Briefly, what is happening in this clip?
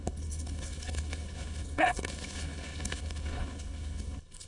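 Soft reformed gym chalk being squeezed and crushed by hand: a dense run of dry crunches and crumbles as chunks break up into powder.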